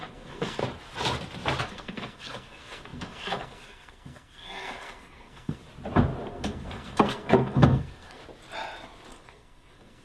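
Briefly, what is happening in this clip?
Objects being handled and rummaged through in an office cabinet and storage tote: a string of knocks, clunks and rattles.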